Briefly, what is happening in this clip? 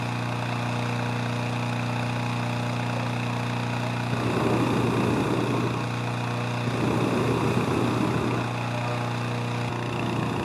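Small petrol engine of a hot air balloon inflator fan running steadily at a constant speed. Several short bursts of rushing noise sound over it.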